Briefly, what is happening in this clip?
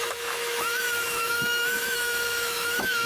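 Electric random orbital sander sanding the face of a reclaimed barn-wood beam corbel, a steady motor whine that wavers in pitch as the pad is pressed and moved over the wood.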